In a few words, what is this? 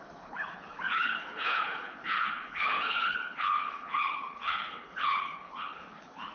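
dog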